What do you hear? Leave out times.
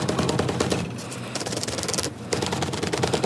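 Sponge dabbing blue paint onto canvas: a quick run of soft pats and taps, with a few short pauses.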